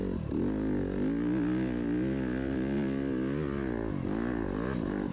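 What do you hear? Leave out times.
Yamaha YZ250FX dirt bike's four-stroke single-cylinder engine under way off-road.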